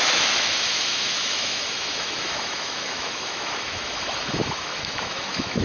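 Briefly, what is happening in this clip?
Small waves breaking on a sandy beach.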